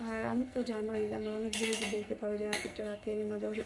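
Stainless steel pots, plates and bowls clinking and scraping against each other as they are scrubbed by hand, with sharp clanks about two seconds in and again a little later. A voice-like pitched sound runs underneath.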